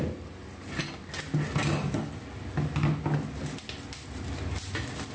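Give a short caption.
Irregular knocks and clatter of a dish rack being unpacked: its metal parts in plastic wrap are handled and set against the table, and the cardboard box is moved.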